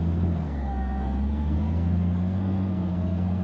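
Caterpillar wheel loader's diesel engine working under load as the bucket digs into a sand pile and lifts a full scoop. The engine note shifts about half a second in, and a faint whine dips and rises in pitch over it.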